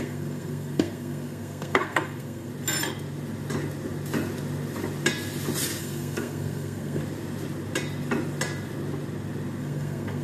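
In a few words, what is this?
frying pan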